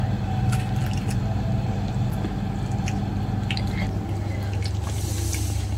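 Fingers pulling apart the flesh of a whole roasted sea bass on a plate: faint soft squishing with scattered small clicks, over a steady low hum.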